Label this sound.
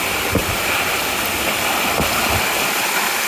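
waterfall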